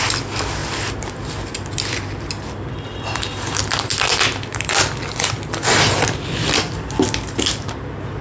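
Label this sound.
plastic bag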